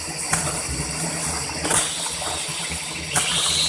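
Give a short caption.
A hand hoe chopping into packed soil.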